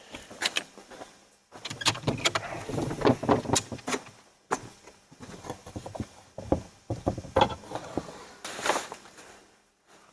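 Clicks, rattles and knocks of gear being handled at the back of a pickup truck as its camper-shell rear door is opened, in two busy bursts of clatter with a short pause between.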